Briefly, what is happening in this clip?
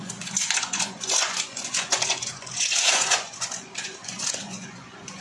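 Plastic cheese-slice wrapper crinkling as the slice is unwrapped.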